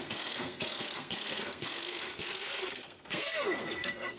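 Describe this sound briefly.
Impact wrench hammering on the rear lateral link's suspension bolt in two long bursts, each ending in a falling whine as the tool winds down. Between the bursts come scattered metal clinks and taps.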